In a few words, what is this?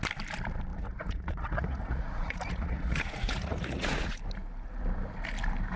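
surf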